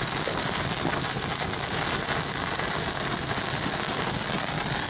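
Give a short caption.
Burning plastic Lego model in large open flames, crackling and hissing steadily with many small pops as the plastic melts.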